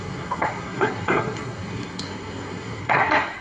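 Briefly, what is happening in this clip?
A silicone spatula stirring flour and water into dough in a ceramic bowl, knocking against the bowl.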